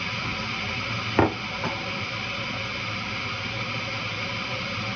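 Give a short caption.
Electric kettle heating up, a steady rushing noise.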